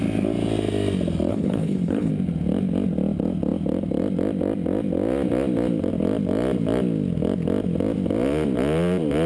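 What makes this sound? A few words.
dirt bike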